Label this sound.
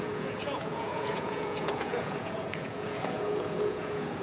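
machine hum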